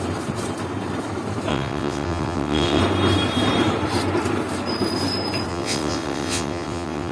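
Felt-tip marker rubbing back and forth on paper in colouring strokes, over a steady low hum. There is a sharp click near the end.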